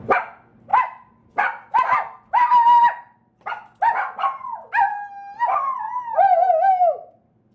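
Maltese puppy barking at high pitch, about ten short barks in a row. From about halfway in, the barks draw out into longer, wavering, howling calls that slide down in pitch.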